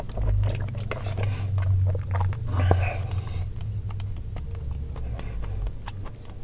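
Close mouth sounds of chewing tapioca pearls from a boba milk tea: many small wet clicks and smacks, with short sips through a wide boba straw.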